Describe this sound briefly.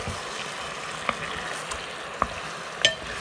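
Char siu pork and its thick sauce sizzling in a rice cooker's non-stick inner pot: a steady hiss with a few sharp pops and crackles.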